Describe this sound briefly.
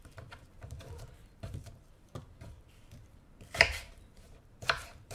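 Kitchen knife cutting an apple into pieces on a wooden cutting board: crisp cuts through the apple flesh, each ending in a sharp knock of the blade on the board, in irregular runs of several quick strokes separated by short pauses.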